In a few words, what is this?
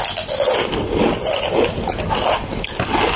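crisps chewing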